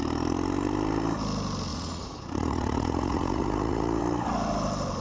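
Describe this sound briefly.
Case International 856 XL tractor's six-cylinder diesel running through an open exhaust pipe with no muffler.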